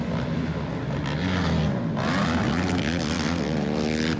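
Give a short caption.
Race quad engines revving up and down, rising and falling in pitch as several ride past on the dirt track.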